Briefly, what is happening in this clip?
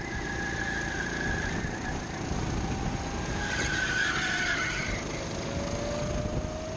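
Rental go-kart's small petrol engine running hard, heard from on board the kart over a dense rushing noise, its note falling as it slows for a corner and rising again as it accelerates.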